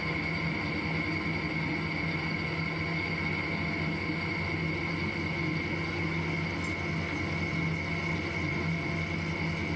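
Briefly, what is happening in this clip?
Harrison metal lathe running under power while turning a small metal part, a steady mechanical hum with a high gear whine.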